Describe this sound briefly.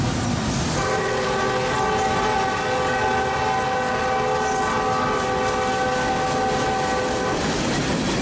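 A Norfolk Southern freight train passing close by. A locomotive horn sounds in a long blast.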